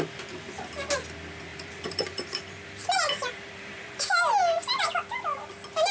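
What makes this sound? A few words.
child voice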